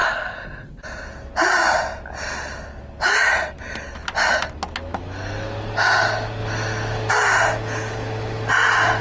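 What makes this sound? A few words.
breathing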